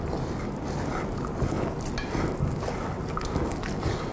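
Hand kneading a sticky biscotti dough of flour, eggs, chopped nuts and chocolate chips in a ceramic mixing bowl: faint squishing and rustling with a few small clicks.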